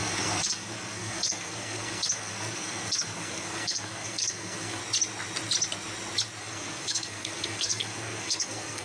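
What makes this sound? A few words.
grassbird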